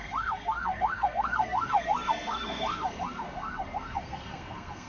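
Police vehicle siren in fast yelp mode: a rising-and-falling wail, about three sweeps a second, growing fainter toward the end.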